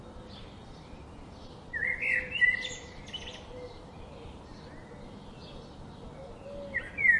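A bird singing short, chirping phrases twice: once about two seconds in and again near the end. Faint regular ticks, about two or three a second, run underneath.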